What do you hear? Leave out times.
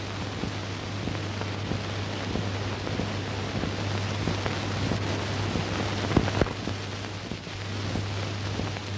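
Surface noise of an old film soundtrack: a steady hiss full of crackle and small pops over a low steady hum.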